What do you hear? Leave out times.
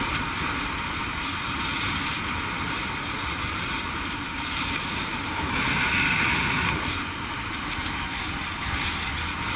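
Steady wind rushing over the microphone of a camera on a flying paraglider, with a couple of brief louder gusts.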